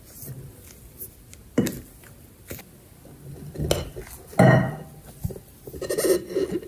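Small household objects being handled, with a few scattered knocks and clinks. The loudest is a sharp knock a little past halfway.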